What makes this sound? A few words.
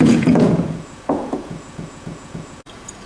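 flask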